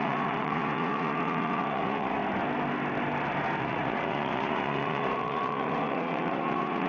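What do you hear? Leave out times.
Sport motorcycle engine heard onboard at track speed over rushing wind, its note rising and falling with the throttle.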